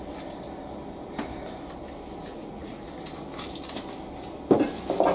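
Shredded cabbage and carrot slaw being squeezed and tossed by gloved hands in a stainless-steel bowl: mostly quiet, with a few soft clicks and a louder patch of wet rustling about four and a half seconds in.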